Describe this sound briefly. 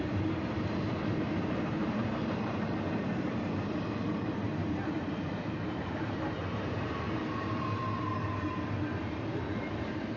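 Norfolk Southern double-stack intermodal train's loaded well cars rolling past steadily, steel wheels running on the rails, with a steady tone held over the rumble throughout.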